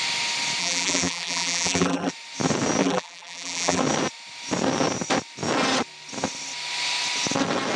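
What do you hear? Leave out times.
Bosch Professional angle grinder running with a steady whine while a steel nail is pressed against its thin cut-off disc again and again. Each contact is a harsh grinding hiss with short breaks between them.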